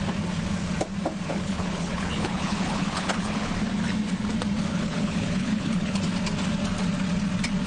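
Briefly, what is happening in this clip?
Stir-frying in a wok: a steady low roar under sizzling, with frequent clinks and scrapes of a metal ladle against the pan.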